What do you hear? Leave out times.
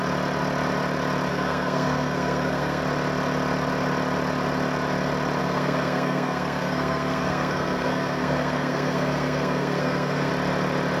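Bauer Junior II high-pressure breathing-air compressor running steadily, an even, unchanging machine drone with a strong low hum. It is building pressure while filling a breathing-apparatus cylinder toward 200 bar.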